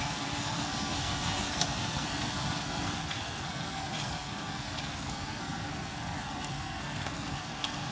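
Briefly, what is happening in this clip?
Diesel engine of heavy construction machinery running steadily.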